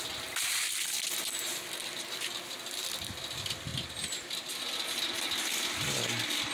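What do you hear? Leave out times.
Rustling and handling noise from the camera moving about under the boat's canvas Bimini top.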